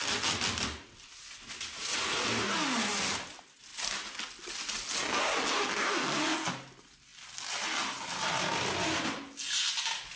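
Protective plastic film being peeled and pulled off a new refrigerator's panels, in about four long pulls of a couple of seconds each with short pauses between.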